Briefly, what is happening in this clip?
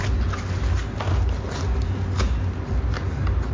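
Steady low machine hum with a faint constant tone above it, and scattered clicks and knocks of things being handled.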